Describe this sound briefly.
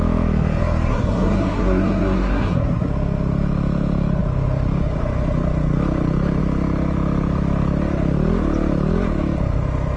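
250 cc single-cylinder dual-sport motorcycle being ridden off-road, its engine note rising and falling again and again as the throttle is opened and closed.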